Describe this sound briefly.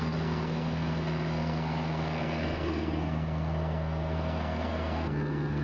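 Diesel engine of a compact earthmoving machine running steadily at a constant speed.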